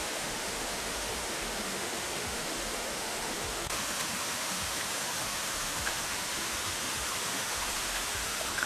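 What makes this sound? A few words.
stream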